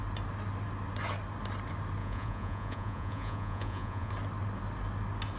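Metal spoon stirring glutinous rice in coconut milk in a nonstick pot, scraping and clicking irregularly against the pot. Underneath is a steady low hum and hiss.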